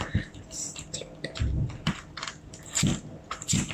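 Sticky tape being peeled off a clear plastic toy ball: a run of small crackles and clicks, with two louder clicks about three seconds in and just before the end.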